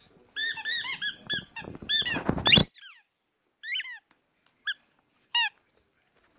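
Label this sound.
squeaky toy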